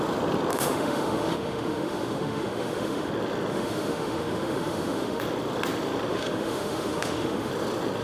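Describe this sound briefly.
Electric Zomax forge blower running with a steady hum, pushing air into a forge fire that rushes and gives a few sharp pops and crackles.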